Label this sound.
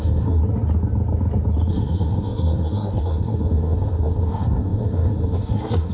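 motorcycle engine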